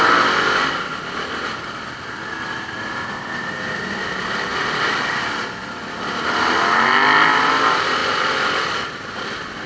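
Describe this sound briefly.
Motorcycle engines on a slow group ride, heard from on board one of the bikes; the nearest engine's revs rise and fall several times as it pulls away and eases off.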